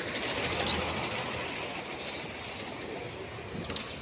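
Bus engine running close by as the bus pulls up and stands at the stop, swelling about a second in. Near the end come a few sharp knocks as feet step up onto the bus's metal entry steps.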